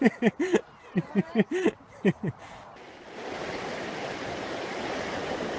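A person laughing in a quick run of short "ha" sounds for about the first two and a half seconds, then, after a cut, steady ocean surf washing on a sandy beach.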